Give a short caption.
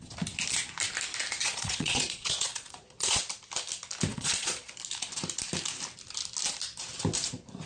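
Paper wrapping of an L.O.L. Surprise Under Wraps toy capsule being torn and crumpled off by hand.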